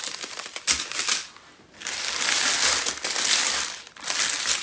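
Small plastic bags of diamond-painting drills crinkling and rustling as they are handled and laid down in a heap. The crinkling comes in spells, with a brief pause about one and a half seconds in.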